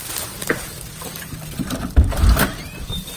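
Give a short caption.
Pet dogs barking in two loud bouts.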